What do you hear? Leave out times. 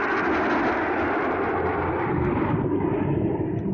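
A formation of eight T-50B jets flying over with their turbofan engines running.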